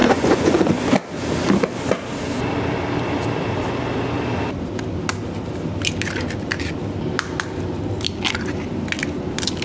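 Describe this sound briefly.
Kitchen handling sounds over a steady background hum.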